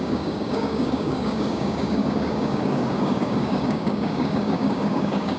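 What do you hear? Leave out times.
Freight train cars rolling past at speed: a steady rumble of steel wheels on the rails.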